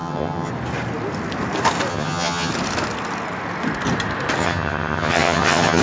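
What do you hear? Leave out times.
A wheelchair crashes over at the foot of a skate ramp onto pavement.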